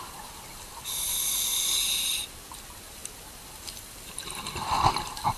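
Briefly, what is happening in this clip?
Scuba diver breathing through a regulator underwater.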